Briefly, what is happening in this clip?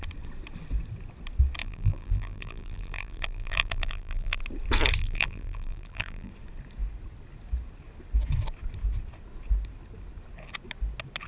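Muffled underwater noise picked up through a GoPro's waterproof housing while snorkelling: uneven low rumbling and knocks from moving water.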